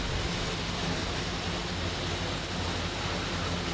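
Steady background noise with a low hum underneath, even throughout.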